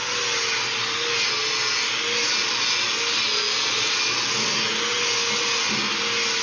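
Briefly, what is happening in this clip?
Corded electric tool spinning a wire brush against the rusty steel inside a smoker's cooking chamber, knocking off surface rust. A steady motor whine wavers in pitch as the brush is pressed and moved, over the scratchy hiss of the wires on the metal.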